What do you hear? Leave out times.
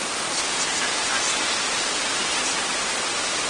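Steady, even hiss with no engine note, voices or other distinct sound in it.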